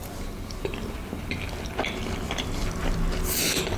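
Close-miked chewing of a mouthful of butter chicken and naan, with soft, wet mouth clicks scattered through it. A brief louder noise comes about three and a half seconds in.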